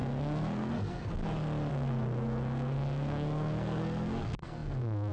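Air-cooled 1915cc flat-four engine of a VW Beetle pulling hard under acceleration, heard from inside the car. The pitch climbs, breaks at a gear change about half a second in, and runs high again. Near the end the revs drop and settle to a steady lower drone.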